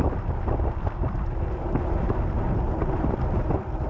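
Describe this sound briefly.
Steady wind rumble on a bike-mounted action camera's microphone while a bicycle is ridden along at speed.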